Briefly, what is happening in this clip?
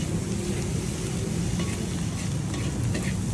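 Fried rice with tripe being stir-fried in a large steel wok: a metal spatula scrapes and tosses the rice against the pan over a steady sizzle.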